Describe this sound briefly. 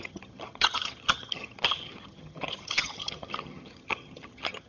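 Close-miked chewing of naan and biryani.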